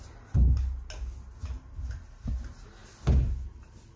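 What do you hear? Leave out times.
Wooden rolling pin rolling out dough on a floured metal worktop.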